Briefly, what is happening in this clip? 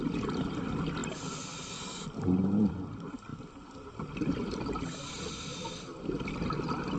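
Scuba regulator breathing heard underwater.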